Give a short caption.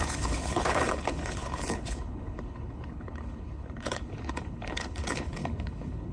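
Bubble wrap and plastic bags crinkling and rustling in irregular handfuls as they are pulled open.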